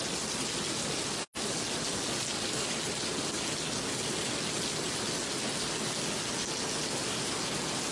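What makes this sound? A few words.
rain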